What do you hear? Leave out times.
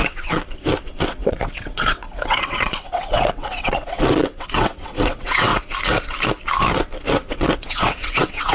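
Thin ice cubes being bitten and chewed close to the microphone: rapid, dense crunching and crackling.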